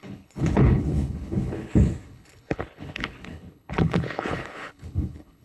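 A string of knocks and clunks with rustling between them, the first about a second in the loudest: a handheld phone being handled and moved about.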